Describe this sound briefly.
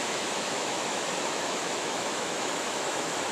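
Steady wash of shallow surf on a sandy beach. Over it are two runs of quick, high, repeated bird calls.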